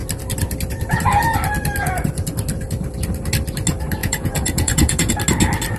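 Fork beating raw eggs in a glass bowl: fast, even clinks, about ten a second. A rooster crows once, about a second in, for about a second.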